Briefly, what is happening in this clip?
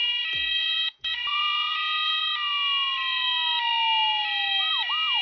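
Emergency-vehicle sirens sounding together.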